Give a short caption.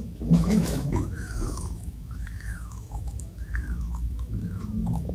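Someone chewing a mouthful of soft marshmallow Peep candy close to the microphone.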